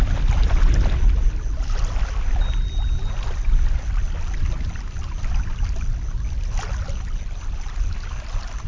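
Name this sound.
water splashing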